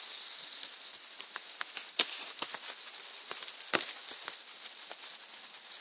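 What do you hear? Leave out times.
Crinkling and rustling of a plastic bag and paper being handled, with scattered light clicks and taps.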